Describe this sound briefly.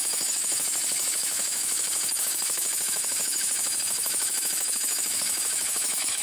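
Electric jackhammer running continuously.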